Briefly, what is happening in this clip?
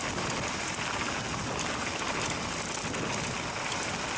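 Mountain bike rolling fast down a rough dirt trail: wind rushing over the bike-mounted camera's microphone along with tyre and frame rattle from the ground.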